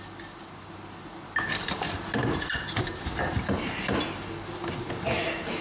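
Irregular clicks, light knocks and rubbing from a replacement dishwasher water heater being handled and pushed into place against the plastic pipework and frame, starting about one and a half seconds in.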